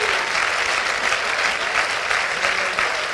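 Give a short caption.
Church congregation applauding steadily, a dense patter of many hands clapping.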